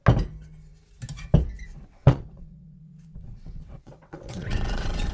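Three sharp knocks, each leaving a low hum ringing after it, then some lighter clatter. About four and a half seconds in, a steady mechanical hum like a running motor starts up.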